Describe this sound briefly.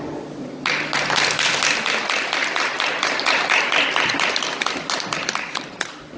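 The last sung notes of a folk ensemble die away.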